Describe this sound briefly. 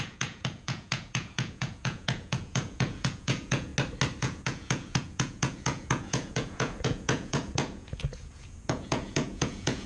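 Rubber mallet tapping a rubber T-molding transition strip down into its track, working along it from one end.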